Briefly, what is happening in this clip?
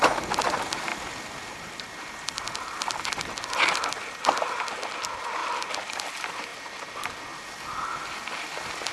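Bicycle rolling along a dry dirt trail: a steady crunch of tyres on loose grit, broken by scattered sharp clicks and rattles over bumps.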